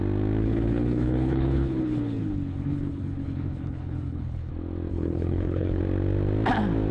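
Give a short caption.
Yamaha Byson's single-cylinder four-stroke engine running while riding.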